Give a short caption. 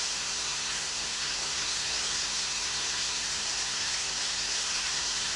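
Steady rushing hiss of water pouring through the large wooden mine-pump water wheel (konsthjul) as it turns at full speed.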